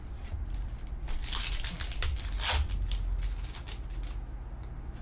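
Thin plastic card sleeve rustling and crinkling as trading cards are slid into it and handled. There is a quick cluster of sharp crinkles around the middle, the loudest near the end of that cluster.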